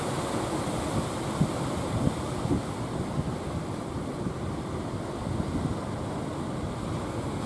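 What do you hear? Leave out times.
Rough sea surf washing and breaking steadily, with a motorised wooden outrigger fishing boat's engine running under it and wind buffeting the microphone.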